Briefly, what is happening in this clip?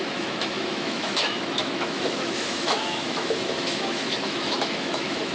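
Gas wok burners on a restaurant wok range running with a loud, steady rush, and a metal ladle clanking against steel woks now and then.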